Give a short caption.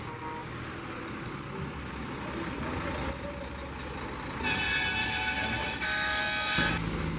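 Heavy diesel trucks rumbling past at low speed, led by a red Scania Highline tractor unit.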